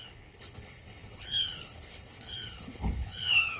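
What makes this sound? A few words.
kitten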